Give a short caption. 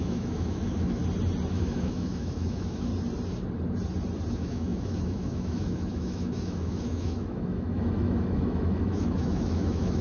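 Mini jet spray gun hissing as it sprays the ground coat of a tri-stage pearl paint job, the hiss cutting off briefly several times between passes. Underneath runs the steady hum and air rush of the paint booth's ventilation.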